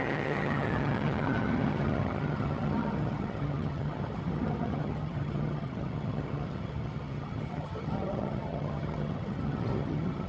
Rue de Béarn, Paris, France - AMB PARIS EVENING RUE DE BÉARN UNDER PORCH MS SCHOEPS MATRICED
This is a recording of the Rue de Béarn during evening under a porch which surrounded the famous 'Place des Vosges' located in the 3th district in Paris. I used Schoeps MS microphones (CMC5 - MK4 - MK8)
Île-de-France, France métropolitaine, France, 22 February 2022, 19:16